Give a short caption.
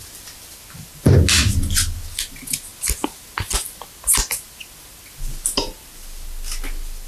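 Sleeved trading cards being handled on a rubber playmat.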